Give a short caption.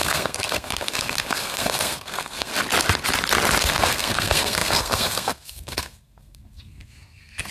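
Thin clear plastic crinkling and crackling as an item is pulled out of a pocket letter's plastic pocket sleeve, handled continuously.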